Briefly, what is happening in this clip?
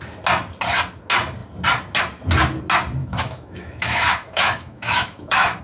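A spoon scraping a frying pan as stew is stirred.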